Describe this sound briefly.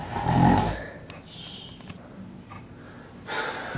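A person snoring loudly.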